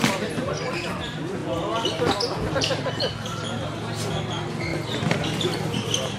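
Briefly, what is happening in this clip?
Floorball play heard from the sideline: sharp irregular clicks of plastic sticks striking the ball and each other, and footfalls on the plastic court, under a background of players' and spectators' voices.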